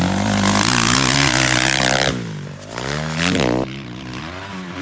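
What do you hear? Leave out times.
Motocross dirt bike engines revving hard and backing off through jumps, the pitch rising and falling. The sound swells loud several times as bikes pass close.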